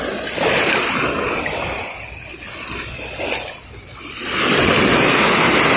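Shallow sea water washing and lapping, swelling to a louder surge about two-thirds of the way through and easing off near the end.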